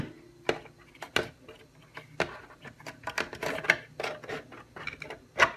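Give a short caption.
Handling noise of a plastic RC-car body shell being set onto its chassis and pressed into place.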